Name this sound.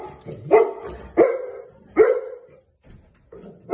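dog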